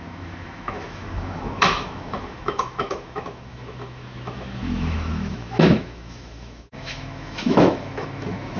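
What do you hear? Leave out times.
Scattered clicks and knocks as a small sheet-metal box and a screwdriver are handled while a lock is fitted to the box's front panel. There are about five sharper knocks.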